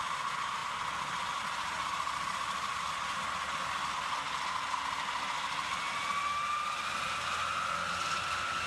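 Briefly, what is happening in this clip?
Tractor engine running with a rear-mounted rotary disc mower spinning: a steady mechanical whine that drifts slowly up and down in pitch.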